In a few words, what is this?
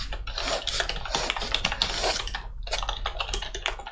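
pencil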